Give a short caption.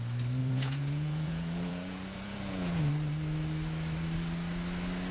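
BMW 335i's N54 twin-turbo 3.0-litre inline-six accelerating on a half-throttle pull, heard from inside the cabin.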